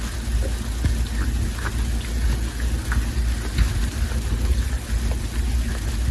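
Tabby cat grooming himself: irregular tongue-licking clicks, one or two a second, over a steady low rumble.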